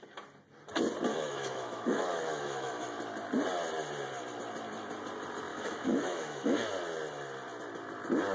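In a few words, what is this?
motorcycle engine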